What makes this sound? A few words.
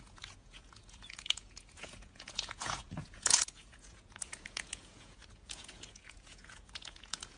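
slime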